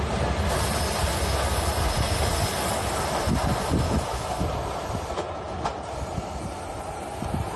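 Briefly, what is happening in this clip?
Electric rack-railway train of the Monte Generoso line.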